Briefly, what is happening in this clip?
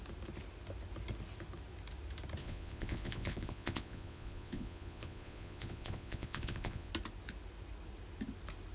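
Light, irregular tapping clicks, like typing, coming in clusters with short pauses, over a faint low room hum.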